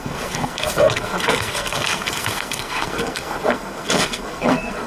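Grizzly bear and wolf in a short confrontation: a few brief grunts and growls among clattering of rocks, over the steady rush of a river.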